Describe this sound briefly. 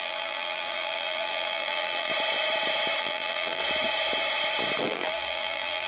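A steady mechanical whir with a high hum, from the model steam launch's machinery running on test.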